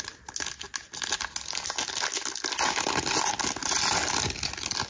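Foil wrapper of a trading card pack being torn open and crinkled by hand: a continuous crackling rustle that stops shortly before the end.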